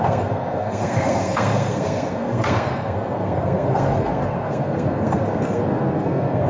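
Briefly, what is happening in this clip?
Coin-operated kiddy train ride running around its small track.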